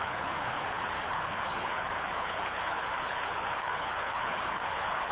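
Steady rain falling, an even hiss, with one sharp tick shortly after the start.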